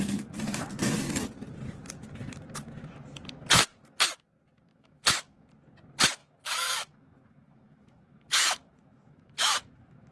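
Handling noise on a 110cc engine's cylinder head, then about seven short, sharp bursts over the next six seconds, one a little longer than the rest, as a driver works on the bolts of the cam timing sprocket.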